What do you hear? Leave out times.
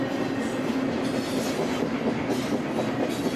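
Double-stack intermodal freight train's container well cars rolling past on the rails: a loud, steady rumble of steel wheels on track with scattered clicks and clacks.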